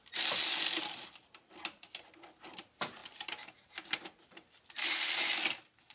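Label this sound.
electric ratchet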